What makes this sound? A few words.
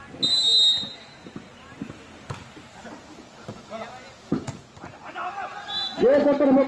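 whistle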